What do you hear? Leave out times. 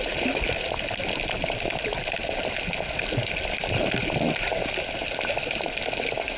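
Underwater sound heard by a submerged camera.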